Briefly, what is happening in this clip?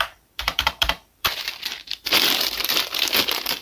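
Philco PKB92 mechanical gaming keyboard with Outemu brown switches being pressed.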